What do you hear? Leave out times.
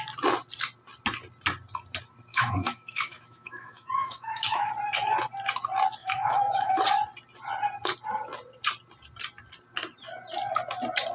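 Close-up chewing and crunching of crispy fried pork belly (lechon kawali), with many sharp crackles and wet mouth clicks.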